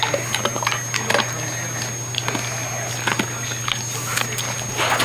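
German shepherd chewing a small hard dog treat: irregular crunchy clicks, the sharpest about three and a half seconds in.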